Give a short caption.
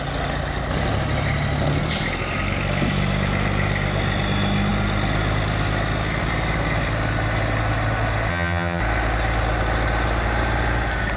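Diesel engine of a 1989 White (Autocar) tank truck running.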